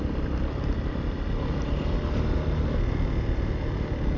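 Motorcycle engine running steadily at low road speed, around 25–30 km/h, with a low wind rumble on the microphone.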